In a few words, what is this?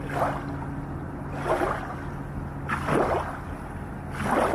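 waves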